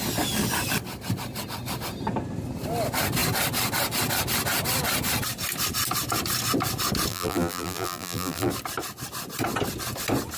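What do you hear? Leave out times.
Hand tools on a wooden boat deck: scattered hammer knocks on wood and chisels.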